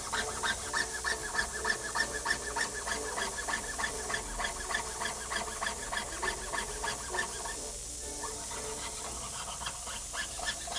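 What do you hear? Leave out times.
Jeweller's piercing saw cutting through thin metal sheet for a monogram pendant, in steady back-and-forth strokes that each carry a high ringing note, over a steady hiss.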